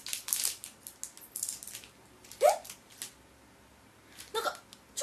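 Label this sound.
rustling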